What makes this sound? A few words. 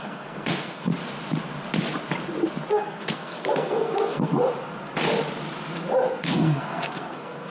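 brush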